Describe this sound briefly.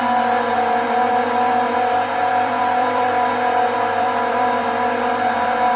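Refrigeration compressors running: a loud, even machine hum with several steady tones.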